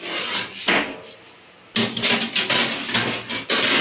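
Kitchen handling noises at a countertop oven with a wire rack: a sharp knock about a second in, then a busy run of clattering and rubbing from about two seconds on.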